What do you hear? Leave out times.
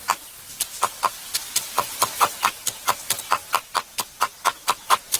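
Heavy cleaver mincing pork and snail meat on a round wooden chopping block.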